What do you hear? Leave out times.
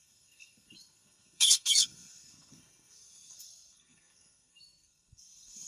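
Indian ringneck parakeet giving loud, harsh screeching calls.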